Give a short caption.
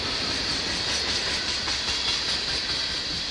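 Freight train of covered hopper cars rolling past, the wheels clacking over the rail joints under a steady high hiss.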